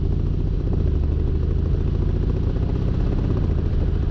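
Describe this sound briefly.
Mercedes-Benz E 500's 4.7-litre twin-turbo V8 running under way, heard close to the car with tyre and wind rush. Its note rises and falls several times as the car accelerates through the gears and lifts off.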